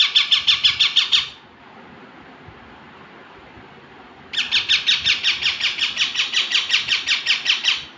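A pet green parrot giving a rapid run of squawking calls, about eight a second, in two bouts: a short one at the start and a longer one of about three and a half seconds midway through.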